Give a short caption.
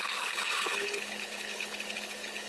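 Straight razor being honed on a wet Japanese natural whetstone: faint scraping strokes over a steady low hum.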